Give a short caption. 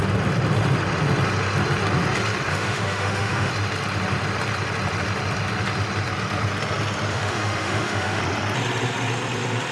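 Vitamix high-power blender switched on and running, a loud steady whir of the motor and blades churning a full jar of tomatoes, stock and bread into soup.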